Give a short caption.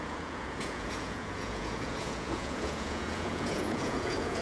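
Tatra KT4 articulated trams running on street track amid passing car traffic.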